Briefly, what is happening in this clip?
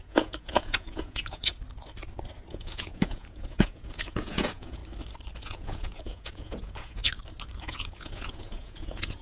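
Close-miked chewing of a mouthful of food, with many small crunching clicks and crackles.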